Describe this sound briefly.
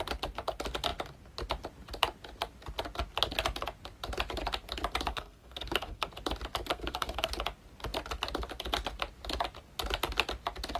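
Typing on a ROYCHE Mickey Mouse retro membrane keyboard with round typewriter-style keycaps: quick runs of key clicks broken by short pauses.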